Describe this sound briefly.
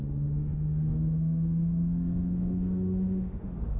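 S54 3.2-litre straight-six in a BMW E46 wagon, heard from inside the cabin. It idles steadily.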